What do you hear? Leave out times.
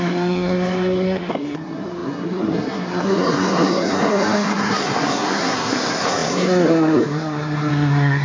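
Mitsubishi Lancer Evo's turbocharged four-cylinder engine at racing revs on a hill-climb course, its pitch repeatedly rising under acceleration and dropping at each gear change and for each bend.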